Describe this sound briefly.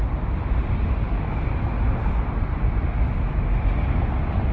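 Steady outdoor city ambience by a harbour: a low rumble under an even hiss, with no single event standing out.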